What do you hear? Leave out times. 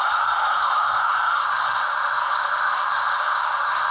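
The ESU sound decoder in a Märklin 39848 HO-scale Taurus electric locomotive model playing its electric-loco running sound through the model's small speaker: a steady hiss of fan and running noise.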